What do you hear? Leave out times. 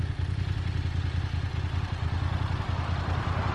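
BMW F850 GS parallel-twin engine idling steadily.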